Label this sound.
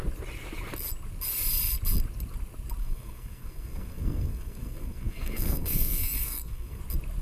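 fishing reel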